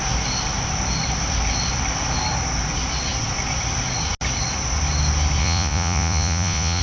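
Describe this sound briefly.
Crickets calling at night, faint.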